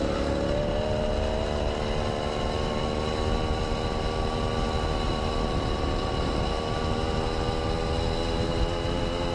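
A bicycle-mounted two-stroke gas engine runs under throttle. Its pitch climbs quickly in the first second as it takes up the load, then holds and keeps rising slowly as the bike gathers speed.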